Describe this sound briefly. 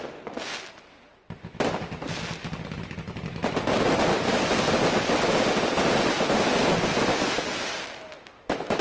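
Fireworks display.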